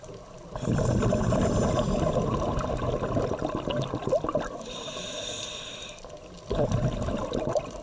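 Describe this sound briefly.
Scuba diver breathing through a regulator underwater: short hissing inhalations through the demand valve alternate with louder rumbling bursts of exhaled bubbles, about four breaths in all.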